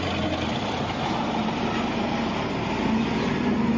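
Diesel engines of a wheel loader and a loaded dump truck running steadily. The engine note grows louder and stronger in the second half as the truck pulls away.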